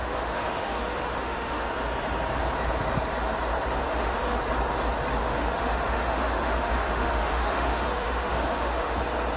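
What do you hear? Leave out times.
GE ET44AC diesel-electric locomotive leading a freight train toward the listener at low speed. It makes a steady engine drone with a few held tones, slowly growing louder as it draws near.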